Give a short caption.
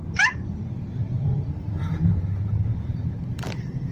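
Steady low rumble of road traffic.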